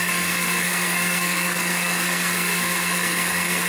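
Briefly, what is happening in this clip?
Countertop blender motor running steadily at one speed with a constant hum, emulsifying Caesar dressing while olive oil is drizzled in through the lid in a thin stream.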